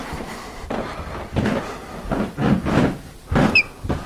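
Scattered knocks, bumps and shuffles of someone clambering over furniture to reach something, with a short high chirp from a pet bird near the end.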